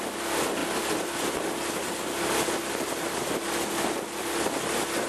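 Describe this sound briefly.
A small boat's outboard motor running at a steady hum, with wind buffeting the microphone.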